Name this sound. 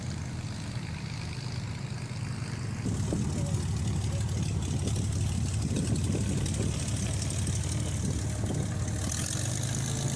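aircraft engine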